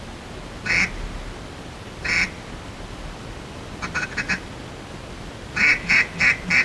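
Duck quacking: two single quacks, then a quick soft run of four about three and a half seconds in, then five loud, evenly spaced quacks near the end, about three a second.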